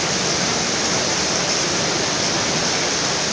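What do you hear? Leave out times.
Steady, even hiss of background noise with no distinct events in it.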